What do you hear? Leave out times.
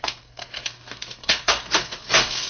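Irregular clicks, knocks and light rattling of a circuit board being worked loose and lifted out of a DVD player's sheet-steel chassis.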